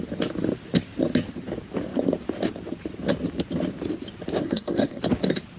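Sink drain parts being handled and fitted into the drain hole of a clear plastic storage box: a run of irregular clicks, scrapes and crackles of plastic and metal, stopping about five and a half seconds in, then a single soft low thump just before the end.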